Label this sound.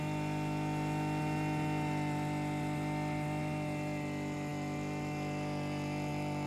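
brush cutter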